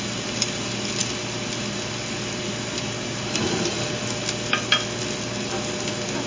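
Pancake batter frying in oil in an Oster electric frying pan: a steady soft sizzle with small crackles. A few light clicks come about three and a half to four and a half seconds in.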